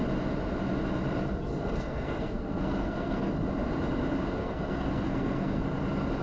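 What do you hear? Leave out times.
Electric train running at speed, heard from inside the rear cab: a steady rumble of wheels on the rails with constant whining tones over it.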